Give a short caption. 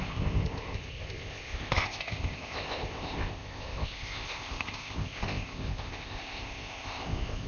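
Wind buffeting the microphone of a helmet-mounted GoPro as a mountain bike rolls fast down a dirt trail, a steady low rumble with the tyres running over the ground. A few sharp knocks from the bike.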